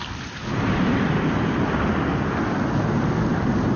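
Heavy rain falling steadily, then just under a second in a loud clap of thunder breaks in suddenly and rumbles on.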